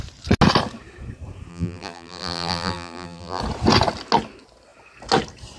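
Irregular knocks and clatters, several sharp strikes a second or so apart, over faint background noise.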